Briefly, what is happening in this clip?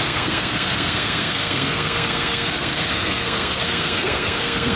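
Steady, even hiss of rushing air with a faint constant hum beneath it: background air noise in a vehicle service shop.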